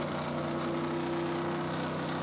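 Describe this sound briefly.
Opens with a loud drag-racing engine pulling hard.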